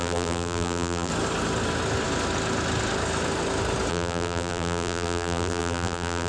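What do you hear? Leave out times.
Groundnut combine thresher running steadily, a continuous even engine drone with a constant low hum.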